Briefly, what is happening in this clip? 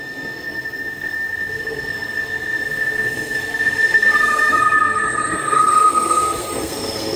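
Rhaetian Railway ABe 8/12 Allegra electric multiple unit hauling passenger coaches round a tight curve, its wheels squealing in several high, steady tones as it approaches and grows louder.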